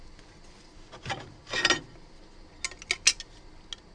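Handling of a curved phone front glass and an aluminium mould: a rubbing scrape about a second in, then a few sharp clicks around three seconds as the glass is set into the metal mould.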